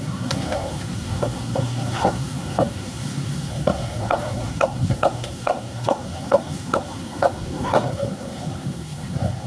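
Cleaver knocking into a hard green Feroniella lucida fruit and the wooden chopping board beneath it as the fruit is cut in half: a few scattered knocks, then an even run of about ten sharp chops, two or three a second, ending a couple of seconds before the close.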